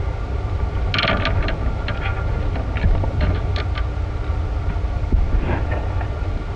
Suezkade, Den Haag - hydrophone rec from a little platform
Mic/Recorder: Aquarian H2A / Fostex FR-2LE